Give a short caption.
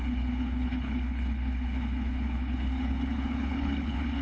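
Super stock race car's engine heard from inside the car, running steadily at an even, moderate speed with no hard revving.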